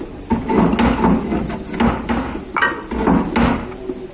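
Chopped garlic being dropped by hand into a stainless steel pot of raw mackerel. It makes a handful of light clicks and knocks, spaced irregularly half a second to a second apart.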